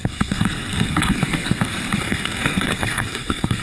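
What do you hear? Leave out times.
Snowboard sliding and scraping over groomed, hard-packed snow, with a continuous rasp broken by many irregular sharp scrapes and knocks as it carves downhill.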